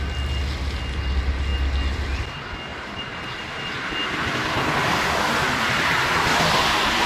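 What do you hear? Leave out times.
A vehicle engine running steadily in the first two-thirds, with cars passing on the street.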